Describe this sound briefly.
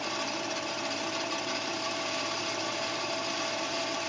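Film projector running.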